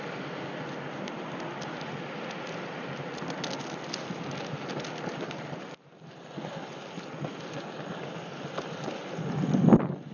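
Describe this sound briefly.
Onewheel electric board's single tyre rolling over paved path, a steady rough rumble with rattles and crackles from the pavement.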